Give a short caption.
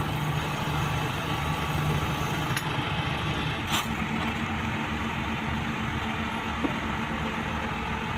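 A steady low engine-like hum runs throughout, with a few sharp clicks as metal engine parts are handled.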